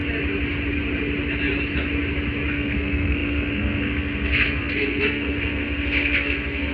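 LVS-86 articulated tram running along the line, heard from inside the passenger saloon: a steady low rumble of wheels on rails with a constant hum, and a few short clicks and rattles about four and a half seconds in.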